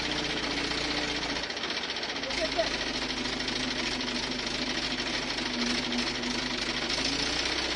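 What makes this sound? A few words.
truck engine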